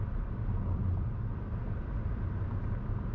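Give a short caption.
Road and tyre noise inside a moving car's cabin.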